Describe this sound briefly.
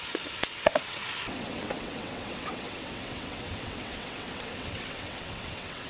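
Beef steak sizzling and frying in a hot frying pan on a rocket stove.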